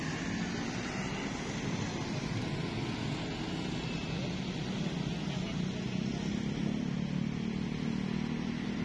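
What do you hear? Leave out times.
Town street traffic: motorcycles and cars passing through a junction, with a steady low engine hum throughout.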